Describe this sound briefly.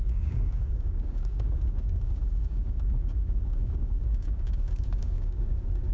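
Land Rover Freelander driving slowly over a gravel car park, picked up by a camera mounted on the outside of the car: a steady low rumble of the car and wind on the microphone, with a few faint ticks.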